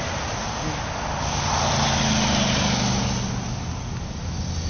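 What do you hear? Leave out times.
Road traffic with a steady low engine hum.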